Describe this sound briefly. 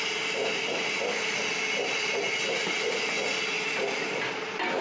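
Mobile egg-laying concrete block making machine (4-45 type) running, its electric vibration motor giving a steady hum and rattle. Sharp metal clanks and knocks come from the mould frame and levers as it is worked.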